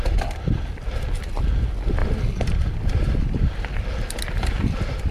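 Mountain bike rolling over rough trail: tyres on dirt and rock, with the bike rattling and clicking in quick, irregular knocks over a steady low rumble.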